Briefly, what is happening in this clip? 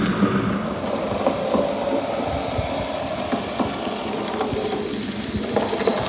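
Z-gauge model trains running on a layout: a thin steady motor whine over the hiss and rattle of tiny wheels on the track.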